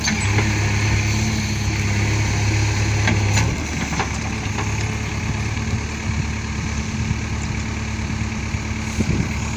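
JCB 3DX Eco backhoe loader's diesel engine running steadily, its note heavier for about three seconds near the start before it settles back, with a few sharp clicks in between.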